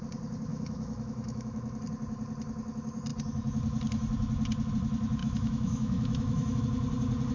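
An engine running steadily at a low, even pitch with a slight regular pulse, and a few faint metallic clicks over it.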